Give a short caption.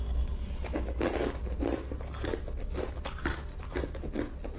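Hard ice being bitten and chewed: a run of sharp, irregular cracks and crunches close to the microphone, over a steady low hum.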